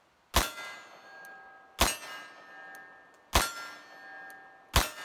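Four shots from a Nagant M1895 revolver in 7.62 Nagant, fired double action about a second and a half apart, with a ringing tone hanging on after each.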